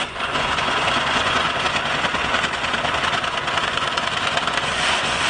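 Cordless drill driving the crank screw of a trailer's scissor stabilizer jack, running steadily as the jack retracts, then stopping abruptly at the end.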